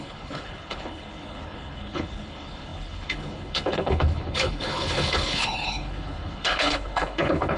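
Tools and parts being handled: scattered clicks and knocks, with a brief faint hum about five and a half seconds in, then a quick run of louder knocks near the end.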